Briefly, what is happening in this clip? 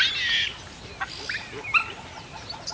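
Outdoor wildlife calls.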